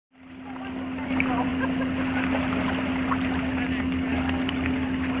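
Shoreline ambience fading in after a cut: a steady low hum under a light hiss of water and wind, with faint scattered ticks.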